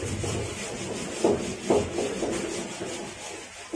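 A duster wiping marker writing off a whiteboard: faint rubbing in a series of back-and-forth strokes.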